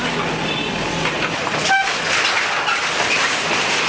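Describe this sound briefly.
Diesel engine of a JCB backhoe loader running under load, with continuous clanking, scraping and crashing of corrugated metal sheets and timber as the arm tears down a tin-sheet structure.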